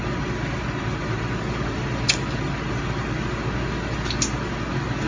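Steady low hum of room noise, with one sharp click about two seconds in and a couple of fainter clicks about four seconds in.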